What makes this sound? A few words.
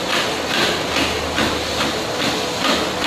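treadmill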